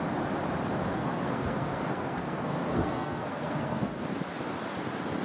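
Steady outdoor street noise: wind buffeting the microphone over the low rumble of city traffic.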